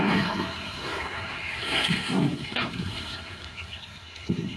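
Rustling noise in patches, with one sharp click a little under three seconds in and a softer knock near the end.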